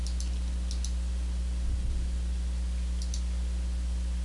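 Computer mouse clicks: a few pairs of light, sharp clicks as on-screen arrow buttons are pressed, over a steady low electrical hum.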